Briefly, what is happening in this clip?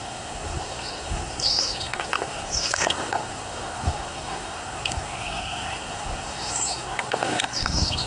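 Outdoor ambience with small birds chirping briefly now and then, and scattered soft clicks and rustles as a sandhill crane probes dry grass and soil with its bill. The crane itself does not call.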